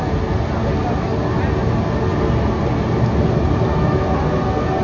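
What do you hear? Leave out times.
Steady low rumble of distant city ambience, even throughout with no distinct events.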